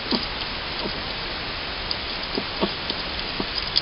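A European hedgehog eating close up: faint, irregular smacking and chewing sounds, about five in four seconds, over a steady hiss.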